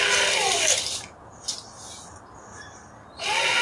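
Cordless drill motor whining as it spins a chopstick in its chuck to wind a boxing hand wrap onto it. The motor stops a little over a second in and starts again near the end.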